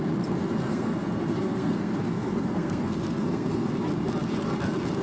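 Steady noise of a commercial jet's engines and rushing air heard inside the passenger cabin while the airliner climbs after takeoff, deep and even with no changes.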